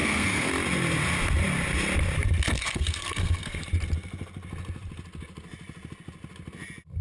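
Dirt bike engine revving hard as it accelerates, then a crash about two and a half seconds in: several heavy impacts and clatter as bike and rider go down. Afterwards the engine keeps running, fading, until the sound cuts off abruptly near the end.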